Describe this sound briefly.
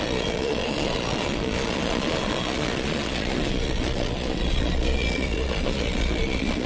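Freight train cars rolling past at close range: a steady rumble and clatter of steel wheels on the rails, with faint high wheel squeals coming and going.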